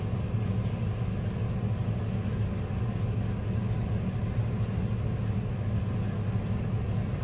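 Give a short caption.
A steady low mechanical hum with a faint hiss over it, unchanging throughout, with no distinct knocks or clatter.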